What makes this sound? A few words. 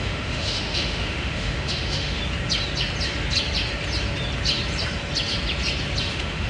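bird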